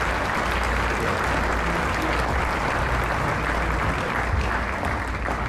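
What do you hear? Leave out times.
Applause: many hands clapping in a steady, dense patter.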